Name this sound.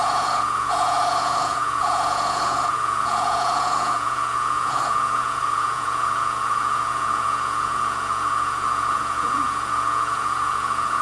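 lathe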